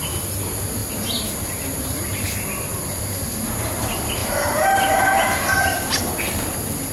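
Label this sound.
rooster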